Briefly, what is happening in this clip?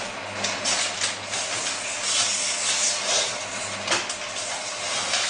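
Electric meat slicer running with a steady hum while a large paper envelope is pushed against its spinning blade, the paper rustling and scraping with scattered clicks. The blade is not cutting through the envelope.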